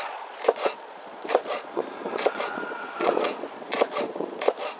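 A series of irregular light knocks and scrapes, one or two a second.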